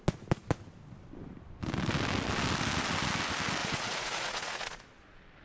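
Fireworks show: three sharp bangs in the first second, then about three seconds of dense hissing as low-fired sprays of sparks go up, cutting off suddenly.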